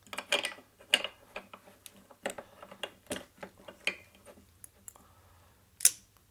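Small irregular clicks and ticks of a screwdriver turning Torx screws and shifting small metal parts in an opened hard disk's aluminium case, with one sharper, louder click just after six seconds.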